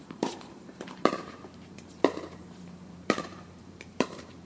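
Tennis ball hits on a court, racket strikes and bounces: five sharp pops about a second apart, the one just past two seconds the loudest.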